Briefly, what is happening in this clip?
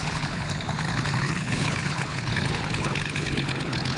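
Propeller engine of a large radio-controlled Focke-Wulf Fw 190 scale model running.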